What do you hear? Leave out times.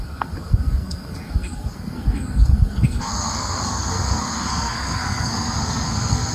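Crickets trilling steadily outdoors, with gusts of wind rumbling on the microphone.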